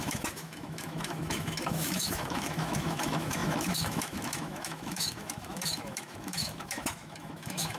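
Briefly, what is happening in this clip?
Economy 4 HP hit-and-miss gas engine running, its valve gear and ignitor clattering in a fast, even rhythm, with a louder bang now and then.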